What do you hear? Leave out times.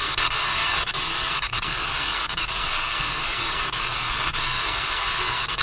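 Shortwave static hissing from the QFX R-35 portable radio's small speaker as it is tuned between stations.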